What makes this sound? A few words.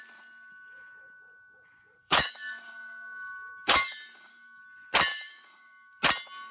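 gunshot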